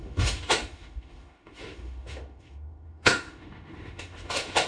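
Shotgun-style BB gun firing once with a sharp crack a little over three seconds in. Pairs of fainter clacks come before and after the shot, as the gun is cocked between shots.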